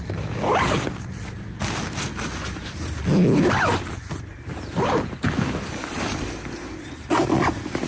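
Zipper on a green tactical backpack being pulled shut in four separate strokes, the loudest near the middle.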